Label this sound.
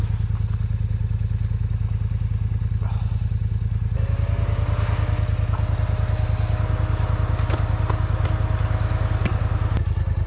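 ATV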